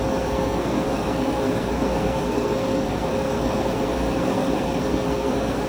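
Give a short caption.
Universal VLS 3.60 laser cutter running a job on quarter-inch olive wood: a steady machine hum with two steady tones and a hiss.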